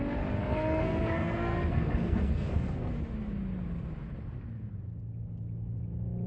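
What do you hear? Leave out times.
Infiniti G35 Coupe's 3.5-litre VQ35DE V6 on hard acceleration, heard from inside the cabin, breathing through an aftermarket NWP 75 mm throttle body and Motordyne exhaust. The engine note climbs in pitch through the revs several times, dropping sharply at each gear change.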